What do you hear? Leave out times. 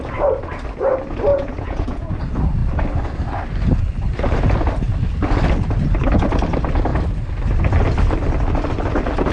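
A mountain bike is running fast downhill, with wind buffeting the rider's camera microphone and the bike jolting and rattling over the ground.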